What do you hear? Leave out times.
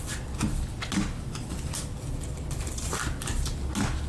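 Trading cards and clear plastic sleeves handled by hand: irregular sharp clicks and crinkles of plastic and card stock, a dozen or so, spread unevenly.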